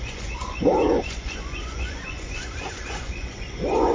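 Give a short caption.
A nocturnal mongoose calling, which the recordist takes for a white-tailed mongoose.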